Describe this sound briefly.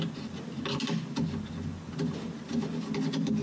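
Irregular small clicks and rattles of hands working the Mercedes SLK230 Vario roof's flip-shelf flap mechanism, plastic and metal parts being handled while its tensioner rope is replaced.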